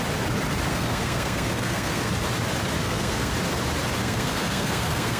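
A steady, even hiss with no distinct events, strongest in the upper range.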